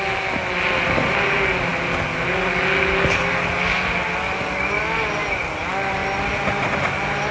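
DJI Phantom 4 Pro quadcopter's propellers heard faintly from far below, a buzzing whine whose pitch wavers up and down as the motors change speed to hold and steer the drone.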